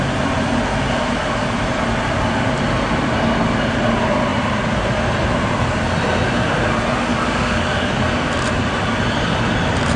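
Kawasaki R211 subway train approaching along the tunnel track into the station: a steady rumble of wheels on rail with a low hum running under it. A few sharp clicks come near the end as it draws closer.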